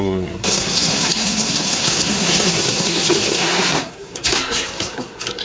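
Water running from a kitchen tap: a steady rush for about three seconds, then quieter with a few clicks, and it cuts off just before the end.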